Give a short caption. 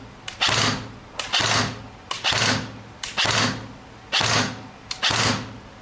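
G&G M4 CQB-S airsoft electric rifle with pneumatic blowback firing single semi-automatic shots.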